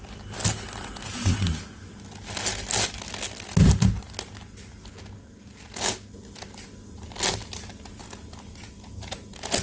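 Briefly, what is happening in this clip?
Plastic 10x10x10 Rubik's cube being turned by hand: scattered short rasping clicks as its slices are twisted.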